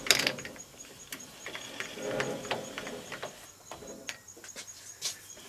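Light metal clicks and knocks of a dial indicator being set against round stock in a lathe's six-jaw chuck, and of the chuck being turned by hand to check runout. A brief faint squeak comes about halfway through.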